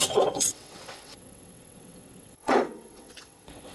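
A bottle opener prying the crown cap off a glass beer bottle: a quick cluster of metallic clicks and a brief hiss in the first moment. A single sharp clink with a short ring follows about two and a half seconds later.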